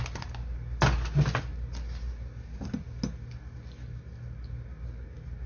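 A handful of light, irregular clicks and taps from small items being handled on a work table, most of them in the first half, over a steady low hum.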